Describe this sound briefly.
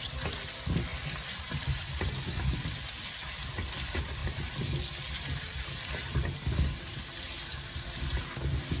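Apple slices frying in oil and butter in a stainless steel pot with a steady light sizzle, stirred by a spatula that scrapes and knocks against the pot.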